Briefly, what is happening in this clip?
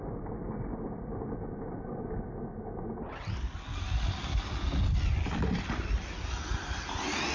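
Tamiya Comical Avante electric RC buggy running on a concrete path and over ramps: its motor and gears whine, rising and falling with the throttle, over tyre noise, with several sharp knocks as it lands.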